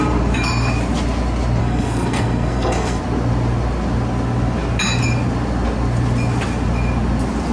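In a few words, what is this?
kitchenware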